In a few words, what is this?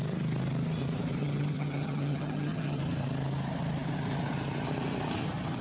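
engine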